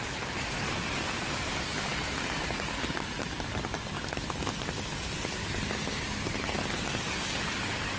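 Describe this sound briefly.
Steady heavy rain falling on a city street, with scattered sharper drop impacts and now and then the low hum of a passing vehicle.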